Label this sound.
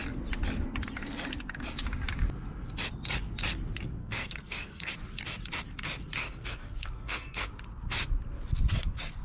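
spray paint can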